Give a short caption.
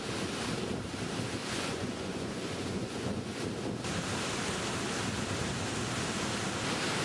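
Heavy white water of a large waterfall and its rapids, rushing steadily, with wind buffeting the microphone.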